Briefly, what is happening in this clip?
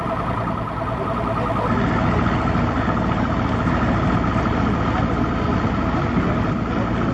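Motorboat engine running steadily at low harbor speed, a low rumble with a steady whine over it and a wash of water and wind noise.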